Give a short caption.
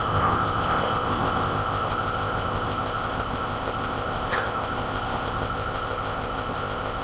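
Steady low hum and hiss of room tone and microphone noise.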